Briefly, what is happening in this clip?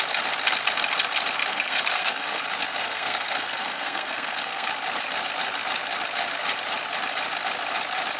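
BMW 318's four-cylinder engine idling steadily with its oil filler cap off while water from a hose pours into the filler, churning the oil into foam.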